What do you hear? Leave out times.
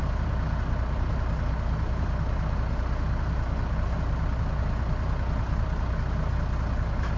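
Mitsubishi Fuso Aero Star city bus (KL-MP37JK) diesel engine idling steadily, with a strong low hum, heard from inside the cabin.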